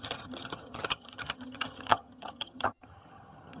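Irregular light clicks and taps of toys being handled: a plastic figure and a toy car knocked and moved about on a wooden surface. About three seconds in the clicking stops abruptly, leaving a faint steady hum.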